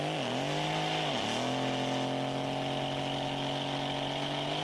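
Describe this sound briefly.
Mercedes C-Class coupe revving hard and holding high revs while its rear tyres spin in a smoky burnout, with tyre squeal over the engine.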